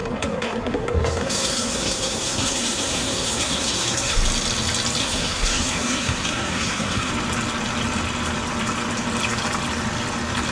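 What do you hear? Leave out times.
Kitchen faucet running steadily into a sink, with a few knocks and splashes as hands move peaches in a pot of ice water.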